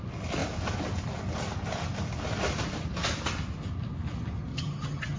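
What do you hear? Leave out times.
Close-miked chewing of braised pork meatball, with wet mouth clicks and smacks and the rustle of a paper tissue used to wipe the mouth, over a steady low hum.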